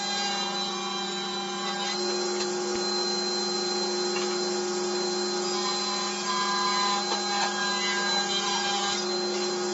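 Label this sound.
hum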